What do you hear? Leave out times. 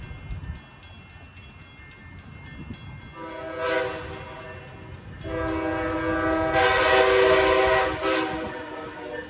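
Passenger train's air horn sounding a series of blasts over the low rumble of the train.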